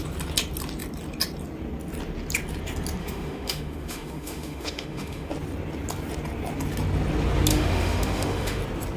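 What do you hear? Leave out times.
Close-up biting and chewing of roasted duck, with irregular short crunches and clicks from the crisp skin and bone.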